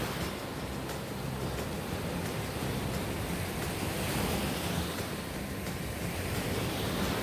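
Ocean surf washing up the beach into shallow water: a continuous rushing hiss that swells a few times as waves break and run in.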